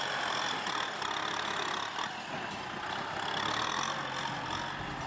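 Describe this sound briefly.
Kubota M6040SU tractor's four-cylinder diesel engine running under load while pulling a disc plough through sandy soil, with a couple of brief dips in level.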